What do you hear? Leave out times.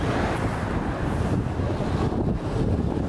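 Sea surf breaking and washing around the shallows, rising and falling in several surges, with wind buffeting the microphone.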